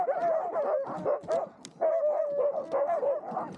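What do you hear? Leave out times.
A team of sled huskies barking, yipping and whining all together without a break, the noise a harnessed team makes at a halt when it is impatient to run on.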